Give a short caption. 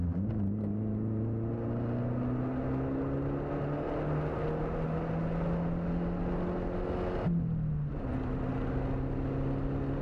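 1994 Ford Escort LX's 1.9-litre four-cylinder engine under full throttle, heard from inside the cabin as the car pulls up through the gears of its manual gearbox.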